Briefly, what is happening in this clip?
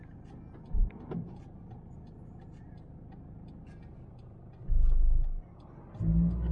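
A Toyota HiAce's 1KZ-TE turbo diesel heard from inside the cab: it runs quietly at low revs through a roundabout.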